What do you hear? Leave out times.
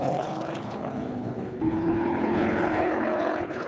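Car engines revving and accelerating hard past, one after another, rising and falling in pitch. The sound cuts abruptly several times.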